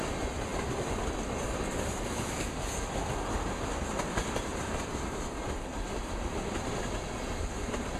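Freight train of ethanol tank cars rolling past close by: a steady, even noise of steel wheels running on the rails.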